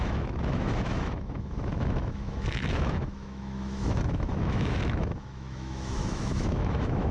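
Motorboat running fast on its outboard engine trimmed up too far, so the hull is porpoising: engine, rushing water and wind on the microphone swell and dip about every two seconds as the bow bounces up and down.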